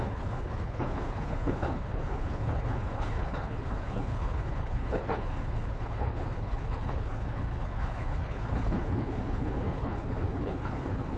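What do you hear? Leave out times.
Electric commuter train running along the track, heard from inside the front car: a steady low rumble of wheels on rail with occasional short clicks and knocks.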